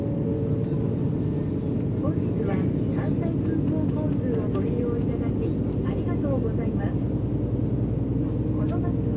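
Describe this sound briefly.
Coach bus heard from inside the passenger cabin while driving: a steady engine drone mixed with road noise. Faint, indistinct voices sit underneath.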